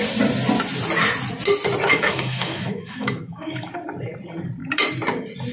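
Metal spoon stirring mutton curry in a metal pot, scraping and clinking against the pot's sides, with a few sharper clinks, the loudest about one and a half seconds in and again about four and a half seconds in.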